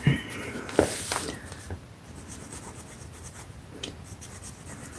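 A black pen scratching faintly on sketchbook paper in a few short shading strokes, with near silence between them.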